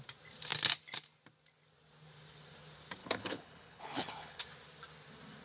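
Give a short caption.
Honey bees buzzing steadily around an exposed hive while a prying tool clicks and knocks against the overhang trim as it is levered open.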